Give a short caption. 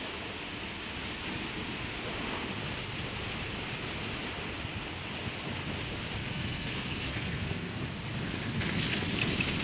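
Dog sled gliding over snow.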